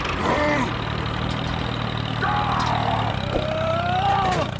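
A tractor engine running steadily, with a few rising and falling cries over it about half a second in and again from about two and a half seconds in.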